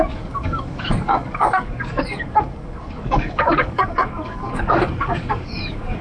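A mixed flock of chickens clucking and calling in many short, irregular notes, several birds overlapping, with a few brief high chirps among them.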